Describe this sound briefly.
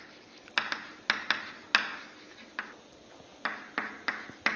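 Chalk tapping and scraping on a chalkboard while writing.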